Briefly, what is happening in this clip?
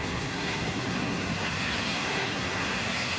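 Florida East Coast Railway freight train's empty intermodal well cars rolling past, steel wheels on the rails with a high, wavering squeal over the steady running noise.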